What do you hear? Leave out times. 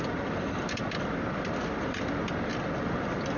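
Steady low hum inside a car cabin, the car idling.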